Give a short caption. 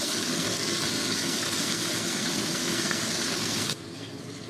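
Beef short ribs sizzling as they sear in a hot pan while being turned by hand.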